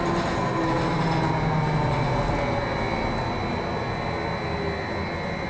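Trolleybus in motion heard from inside the passenger cabin: road and running noise with a faint electric traction-motor whine that drifts down in pitch, the whole sound easing off slowly as the trolleybus slows.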